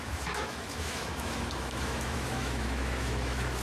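Two short sharp scrapes of a knife on a large red fish being scaled, then a motor vehicle's engine running steadily as a low hum that grows louder through the second half.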